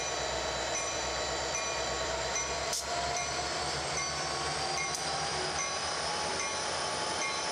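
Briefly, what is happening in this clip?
Union Pacific and Norfolk Southern diesel-electric freight locomotives running loud and steady as they pull a manifest train out of a siding.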